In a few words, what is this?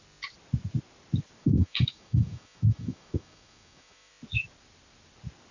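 stylus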